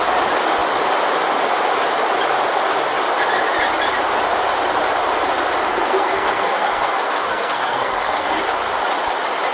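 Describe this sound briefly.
G-scale model freight train rolling past on track.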